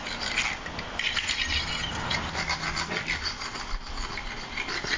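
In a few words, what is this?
bar clamp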